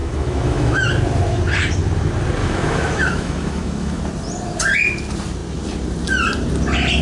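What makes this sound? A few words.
bird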